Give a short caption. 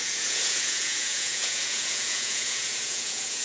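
Märklin HO model trains running around the track.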